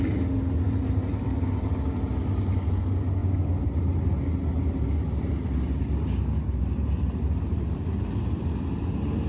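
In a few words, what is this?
race car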